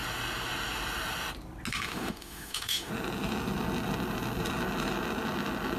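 Wind-resistant jet-flame butane BBQ lighter burning with a steady hiss. It cuts out just under one and a half seconds in, a few sharp clicks follow, and the hiss resumes right after the loudest click about two and a half seconds in, as the lighter is re-lit.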